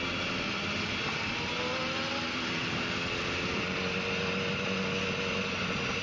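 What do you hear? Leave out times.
Motorcycle engines on a track lap, heard riding close behind another bike: engine pitch rises and falls as the bikes speed up and slow.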